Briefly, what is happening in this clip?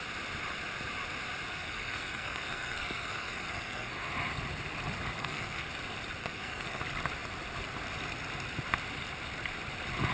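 Water rushing over the rocks of a shallow, fast mountain stream, a steady hiss.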